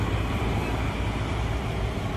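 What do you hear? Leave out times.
Steady road traffic from vehicles on an adjacent road, with a low rumble of wind on the microphone.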